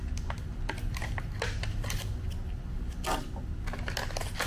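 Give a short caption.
Hands handling a small battery monitor and its adhesive strips: scattered clicks and crinkles.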